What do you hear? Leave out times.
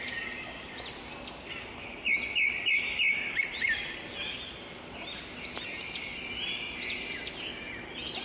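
Forest birds singing.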